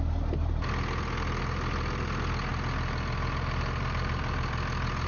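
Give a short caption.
School bus's straight-piped International DT466 inline-six diesel idling steadily just after a cold start on a freshly charged battery.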